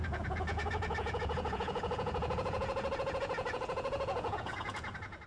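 Laughing kookaburra calling: a rapid, rolling chatter of pulsed notes lasting about five seconds, dropping in pitch and fading near the end.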